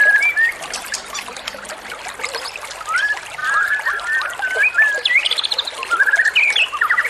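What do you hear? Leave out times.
Small songbirds singing in quick phrases: fast trills and chattering runs, with sharp whistles that sweep up or down, over a steady hiss of running water.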